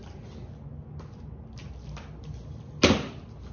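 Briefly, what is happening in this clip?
Handling of a cardboard shipping box sealed with tape: a few short knocks and cardboard scrapes as it is cut and its flaps are pulled open.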